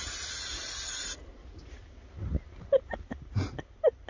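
Pressurized spray hissing steadily for about a second and a half, then cutting off suddenly; a few scattered sharp clicks and crackles follow.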